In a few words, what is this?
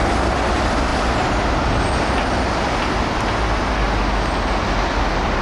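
traffic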